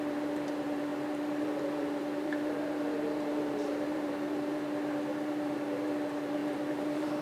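Steady, even hum with a faint hiss behind it, a room or equipment hum in a pause between speech, with a couple of very faint ticks.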